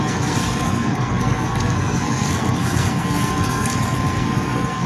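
Steady machine hum and low rumble with a faint constant high whine, unchanging throughout.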